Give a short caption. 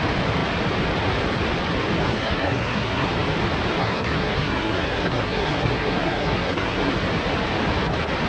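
Steady rush of airflow over a microphone mounted on the outside of a light-sport aircraft in flight, an even hiss-like roar with no clear engine or propeller tone standing out.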